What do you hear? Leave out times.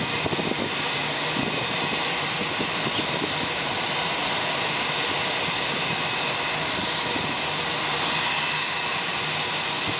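Steady high-pitched turbine whine over a broad rushing noise from a parked Jetstar Airbus A320.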